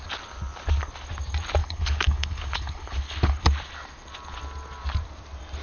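Footsteps of someone walking on a grassy dirt path, with uneven dull low thumps and scattered light clicks.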